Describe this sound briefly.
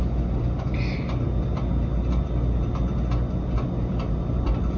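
Oil heating in a steel kadai on an electric coil burner: faint, irregular ticking and clicking over a steady low hum.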